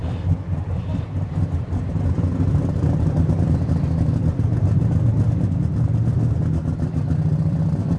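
Super stock pulling tractor's engine running loud and steady, growing louder about two seconds in and holding there.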